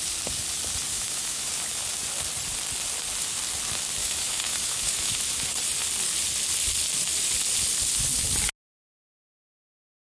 The soft sound of baking soda mixed with water to sound like soft cracking of fire, recorded in a sink on a Tascam D-40
fire, flames, burn, flame